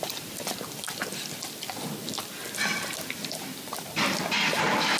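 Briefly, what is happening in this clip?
A dog eating off a plate.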